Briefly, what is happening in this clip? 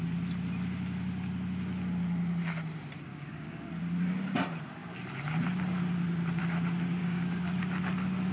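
Engine of a lifted Jeep Grand Cherokee crawling over rock.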